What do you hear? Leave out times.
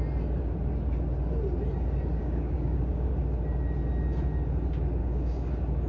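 Steady low rumble of an ET122 diesel railcar running at speed, heard from inside the car, with a few faint clicks.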